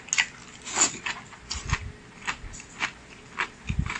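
A person chewing a mouthful of cold jellyfish and cucumber salad with the mouth closed, giving a run of short, crisp crunches. There are two low thumps, about one and a half seconds in and about three and a half seconds in.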